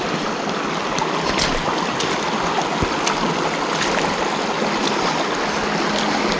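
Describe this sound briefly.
Steady rush of a small rocky creek flowing over a shallow riffle.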